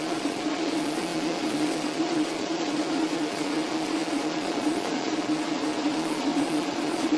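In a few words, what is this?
hum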